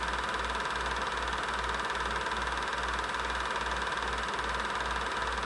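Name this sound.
film projector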